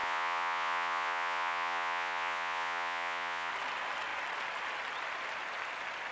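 Crowd applauding steadily, easing off slightly toward the end.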